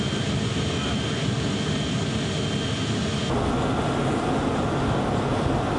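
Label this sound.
jet aircraft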